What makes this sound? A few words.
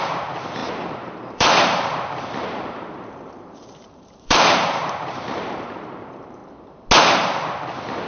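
pistol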